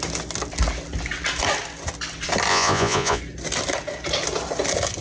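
Stretch-Tite plastic cling wrap being pulled off its roll and pressed over a mixing bowl, crinkling and crackling with sharp irregular snaps. The loudest snap comes about one and a half seconds in, and a cluster follows near the middle.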